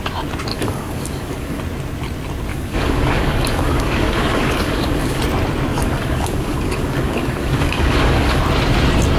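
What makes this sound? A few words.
chewing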